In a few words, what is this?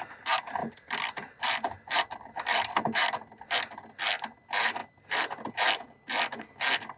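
ratchet wrench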